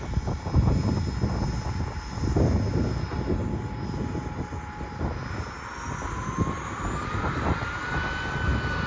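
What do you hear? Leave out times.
K-102G4 model jet turbine in a Top RC Cougar RC jet whining steadily.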